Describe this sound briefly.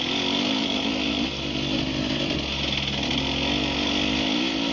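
Enduro dirt bike engine running under load while riding off-road, its revs rising and falling again and again as the throttle is worked over rough ground, with a steady high hiss over it.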